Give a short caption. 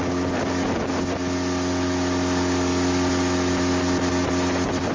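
Outboard motor pushing an inflatable PVC boat, running steadily at one even pitch after revving up just before, while the boat picks up speed.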